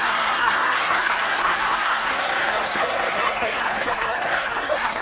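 Studio audience laughing and applauding, a steady sustained wave that thins out a little near the end.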